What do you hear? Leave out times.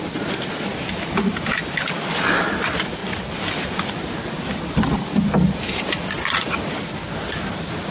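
Scoped bolt-action hunting rifle being unloaded by hand: a scattering of light metallic clicks and knocks as the magazine is taken out, the bolt is worked and the cartridges are handled.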